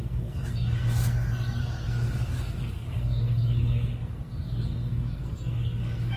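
Outdoor field ambience: a steady low hum with faint bird calls, one around half a second in and another near the end.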